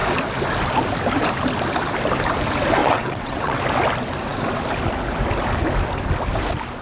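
Wind rushing and buffeting against the microphone over open lake water, with water lapping and a couple of louder washes about three and four seconds in.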